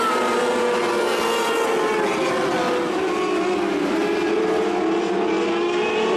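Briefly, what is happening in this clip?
A pack of micro modified dirt race cars running at racing speed on the oval. Several engines overlap, their pitch rising and falling in waves as the cars go down the straights and back off into the turns.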